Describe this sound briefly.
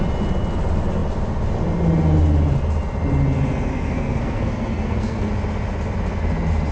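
Inside a ZiU trolleybus under way: a steady low rumble from the road and running gear, with a whine that shifts in pitch now and then.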